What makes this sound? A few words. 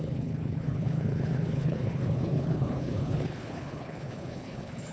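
motorbike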